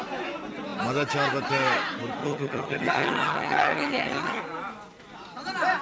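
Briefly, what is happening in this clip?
Speech only: a man speaking Tamil into press microphones in a large room.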